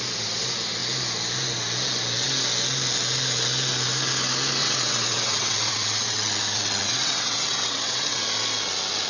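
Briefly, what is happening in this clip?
Turbocharged International Harvester diesel tractor pulling a weight-transfer sled at full load, the engine running flat out and growing louder as the tractor comes closer. A thin high turbo whine rides over the engine. Late in the pull the engine note drops as it lugs down under the sled's rising weight.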